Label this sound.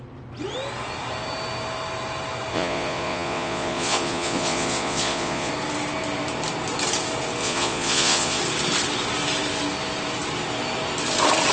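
vacuum cleaner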